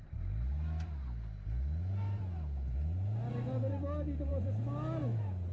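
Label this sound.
4x4 engine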